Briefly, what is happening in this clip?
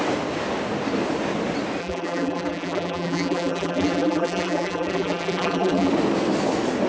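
Empty autorack freight cars rolling past close by: a steady rumble and rattle of steel wheels on rail.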